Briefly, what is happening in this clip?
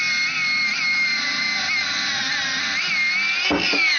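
Ryobi circular saw ripping along the grain of 50 mm deep oak, its motor whining steadily with small dips in pitch as the blade takes load.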